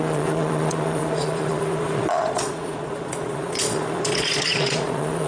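Clinks and taps of kitchenware: a single sharp knock about two and a half seconds in, then a run of small rapid clinks, over a steady low hum.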